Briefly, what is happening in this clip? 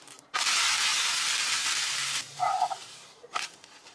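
Batter crepe (sru chakli) sizzling in a hot nonstick frying pan.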